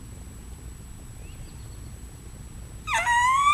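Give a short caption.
Custom diaphragm coyote howler call blown in long coyote howls.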